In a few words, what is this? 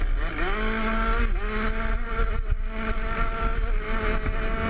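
dirt bike engine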